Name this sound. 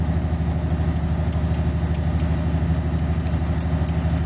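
cricket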